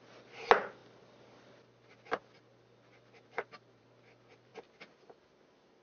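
Chef's knife slicing a peeled carrot into very thin rounds on a wooden cutting board: about seven sharp knocks of the blade on the board, spaced unevenly, the loudest about half a second in.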